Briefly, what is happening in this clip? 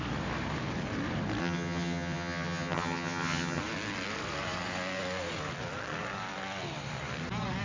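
Motocross bike engines revving on the track, their pitch rising and falling over and over with throttle and gear changes.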